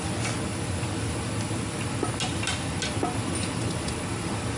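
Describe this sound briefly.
Steel adjustable wrench clinking against the bolts of a harmonic balancer puller on an LS engine's crank pulley.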